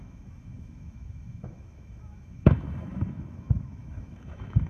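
Aerial fireworks bursting: sharp booms with a short rumble after each. The loudest comes about halfway through, followed by two smaller ones about a second apart.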